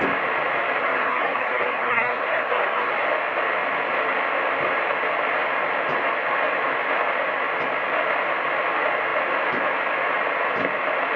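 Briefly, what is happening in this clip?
Medium-wave AM radio receiver giving out steady static hiss with no programme on the channel, broken by a few faint crackles.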